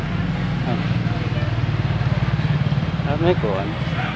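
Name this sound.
rooster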